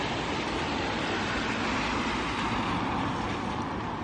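Steady rushing hiss of rain and traffic on a wet street, swelling slightly midway and easing toward the end.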